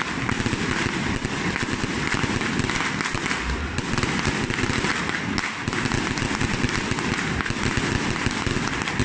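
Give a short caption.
Firecrackers going off in a continuous, dense crackle of rapid bangs that does not let up.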